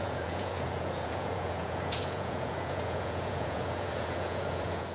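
Steady low rumble of vehicle noise with a hiss over it, and one brief sharp click about two seconds in.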